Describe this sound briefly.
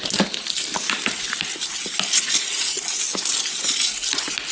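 Gloved hands kneading and squishing a wet mash of blended chicken liver, oats and grits in a bucket. It makes an irregular run of small wet clicks and squishes.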